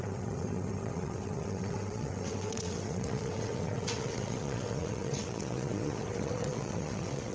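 Z 20500-series (Z2N) electric multiple unit's steady hum, with several held tones and a few faint clicks about three to four seconds in.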